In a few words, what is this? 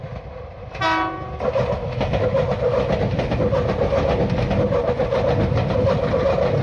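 train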